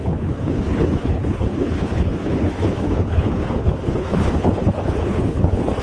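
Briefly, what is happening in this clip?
Heavy storm surf breaking and foaming over a rocky shore, a continuous rush of water that swells now and then as bigger waves come in, with wind on the microphone.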